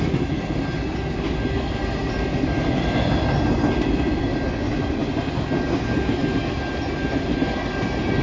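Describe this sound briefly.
Long freight train of tank cars and covered hoppers rolling past: steel wheels rumbling and clacking over the rail joints, with an occasional sharp clank.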